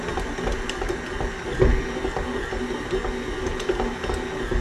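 KitchenAid Artisan stand mixer running with its dough hook, kneading egg pasta dough in the steel bowl: a steady motor whir with scattered faint clicks and knocks.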